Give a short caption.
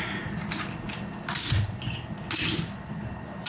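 Slow breathing through a UNIX 5100 full-face respirator mask fitted with P3 particulate filters: several long, hissing breaths drawn in and out through the filters and valves.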